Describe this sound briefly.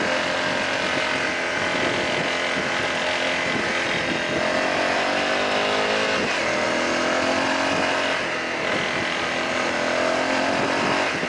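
Honda CRF250L's single-cylinder four-stroke engine running while riding, its revs climbing and dropping several times as the throttle and gears change, with tyres crunching over a gravel road.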